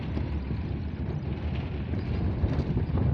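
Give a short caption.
Steady low rumble of a moving vehicle.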